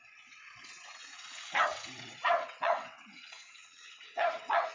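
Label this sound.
dog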